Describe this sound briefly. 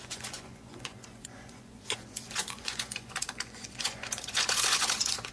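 A utensil clinking and scraping on a small ceramic plate as powdered medicine is mixed into wet dog food, in many short irregular clinks.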